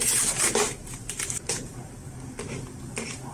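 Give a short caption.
Small clicks and scrapes of a plastic propeller and a rubber band being handled, as the band is stretched over the propeller hub on a small electric motor to hold the propeller in place.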